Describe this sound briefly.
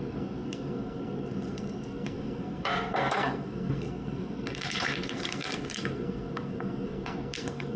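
Plastic Ziploc bag crinkling and rustling as it is handled and squeezed, in several short bursts.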